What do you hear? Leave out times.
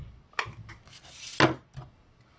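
A string of light plastic clicks and knocks as a stamp ink pad case is set down and opened.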